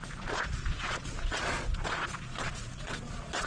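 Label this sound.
footsteps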